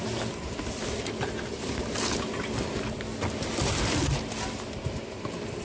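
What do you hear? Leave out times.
Groceries handled in a car's cargo area: scattered knocks and clicks.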